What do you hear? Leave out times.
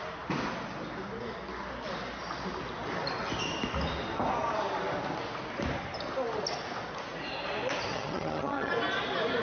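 Table tennis ball struck back and forth in a doubles rally: a handful of sharp clicks of ball on rubber paddle and table, irregularly spaced, over the chatter of voices in a large hall.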